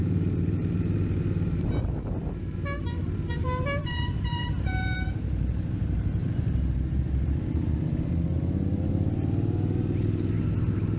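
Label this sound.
motorcycle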